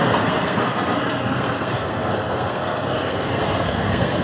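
A machine running steadily, a low hum under an even rushing noise.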